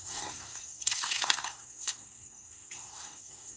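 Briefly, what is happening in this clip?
Freshly grated coconut kneaded and squeezed by hand with water in a metal bowl, making wet squelching and dripping sounds as coconut milk is pressed out.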